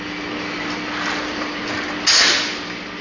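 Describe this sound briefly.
A workshop tool working undersized pipe nuts one at a time in a jig.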